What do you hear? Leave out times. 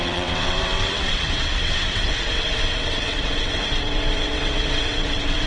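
Sportbike engine accelerating through the gears.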